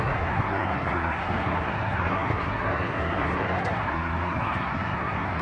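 Steady outdoor background noise: a constant, even rumble and hiss with no distinct events.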